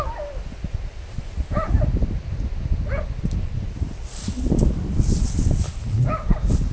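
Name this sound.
dog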